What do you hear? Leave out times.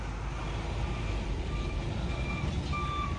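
Heavy truck engines running with a steady low rumble.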